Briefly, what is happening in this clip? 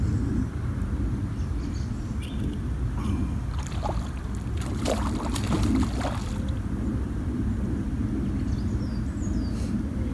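Steady low rumble of wind buffeting the microphone.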